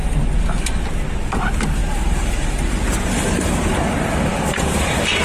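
Car idling in a queue with a steady low rumble, heard from inside the cabin. A few short clicks and knocks cut in, the first near one and a half seconds in and more near the end.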